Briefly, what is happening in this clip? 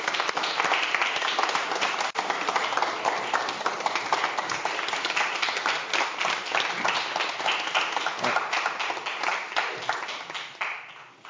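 Audience applauding.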